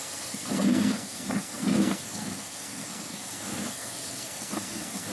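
Water running freely down a drain pipe: a steady hiss of flow with several low gurgles in the first two seconds and a few softer ones later.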